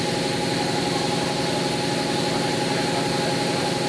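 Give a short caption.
CNC plasma tube-cutting machine running: a loud, steady hiss with a high steady whine.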